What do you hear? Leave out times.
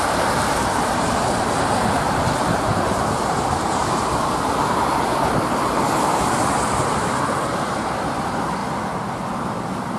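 Road traffic on a wet road: the tyre hiss of several cars swells and fades as each one passes in turn.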